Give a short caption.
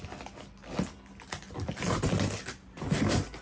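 A small packet being handled: rustling and a few sharp knocks.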